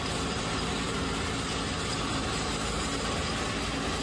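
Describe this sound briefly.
Loud, steady din of a John Deere tractor engine pulling a poultry-house litter de-caker, mixed with the clatter of its conveyor lifting the chicken litter and shaking out the hard, caked pieces.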